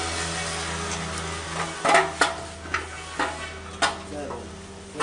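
Metal tools and parts clinking as a socket wrench and bolts are handled while a bracket is unbolted from a gearbox casing: half a dozen sharp clinks from about one and a half seconds in. A steady low hum runs underneath at first and fades out.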